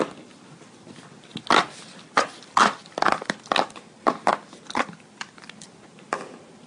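A fox terrier biting and chewing hollow plastic ball-pit balls: irregular sharp crunches and crackles, coming quickest from about one and a half to four and a half seconds in.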